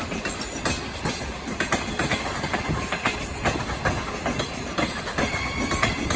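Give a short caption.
Train running past on the rails.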